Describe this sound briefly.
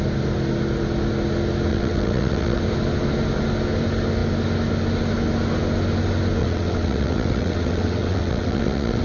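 1970 Chevy C50 dump truck's engine running steadily at road speed, heard from inside the cab along with road noise. Its pitch shifts slightly a few times.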